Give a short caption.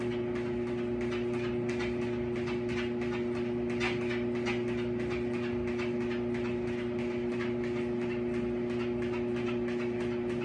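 Treadmill motor running with a steady electric hum.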